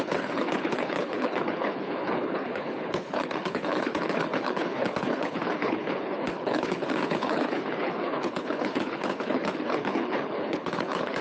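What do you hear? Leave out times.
Fireworks display going off: a dense, continuous crackle with many sharp pops and bangs, starting suddenly.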